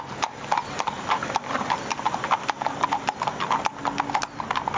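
Hooves of several horses walking on asphalt: an overlapping, uneven clip-clop with several strikes a second.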